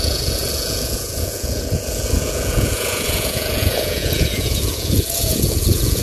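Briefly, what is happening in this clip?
Polaris Ranger XP 1000 Northstar side-by-side driving across a grass field toward the camera, its engine running and growing louder as it comes closer.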